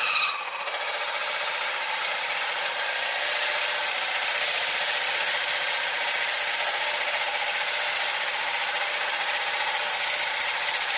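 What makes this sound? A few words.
milling machine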